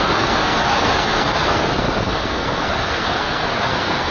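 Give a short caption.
Wind rushing over the microphone of an onboard camera riding on a radio-controlled Valenta Salto H101 glider in flight, a steady rush of air with no motor.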